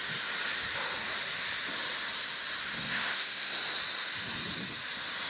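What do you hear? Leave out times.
NZR A class 4-6-2 Pacific steam locomotive A428 moving slowly, steam hissing steadily from around its cylinders with a thin high whistle in the hiss and scattered low thumps.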